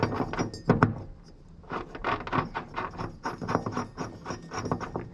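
Large 7/8-inch pulley nut being spun on by hand onto the threaded shaft of a new mower-deck spindle: irregular small metal clicks and scraping, with one sharper click about half a second in.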